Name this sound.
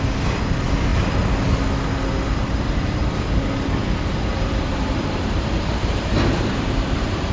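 rumble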